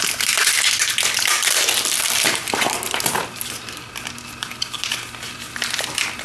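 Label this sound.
plastic wrap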